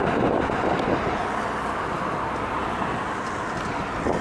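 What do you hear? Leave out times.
Loaded Volvo semi-truck driving past at road speed: engine and tyre noise swell as it approaches and ease off as it leaves.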